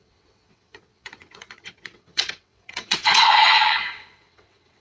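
Hard plastic clicks and rattles from a DX Decade Driver Raise Buckle toy being handled and taken off a DX Desire Driver toy belt. About three seconds in comes a louder noisy burst lasting about a second.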